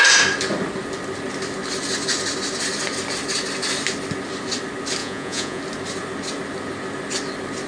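A metal utensil strikes the cooking pot once, a sharp clink with a brief ringing. A faint, steady low hum and a few light ticks follow.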